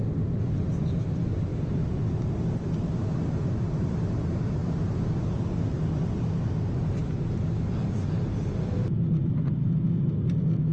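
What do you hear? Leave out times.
Airliner cabin noise in flight: a steady, loud low drone of engines and airflow.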